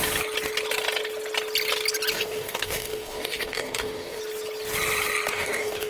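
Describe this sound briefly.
Kitchen tap running into a stainless steel sink as tie-dyed cotton towels are rinsed out by hand.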